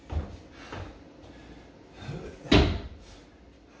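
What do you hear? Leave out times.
Box jumps onto a homemade wooden plyometric box.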